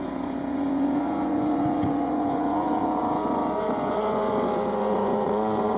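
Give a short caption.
Radio-controlled aerobatic model airplane's engine running in flight.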